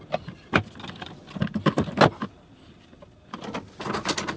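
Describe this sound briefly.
Wooden boards and metal parallel clamps being handled and tightened during a glue-up.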